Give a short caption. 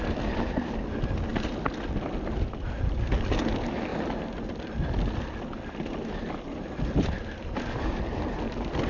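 Mountain bike rolling fast down a rough dirt trail: steady tyre rumble and frame rattle, with wind noise on the microphone and a few sharper knocks over bumps.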